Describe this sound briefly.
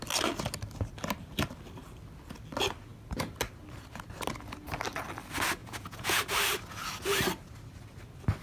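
Cardboard mouse-pad box being handled and opened: flaps bending, card scraping and rustling in irregular bursts as the rolled cloth pad is slid out.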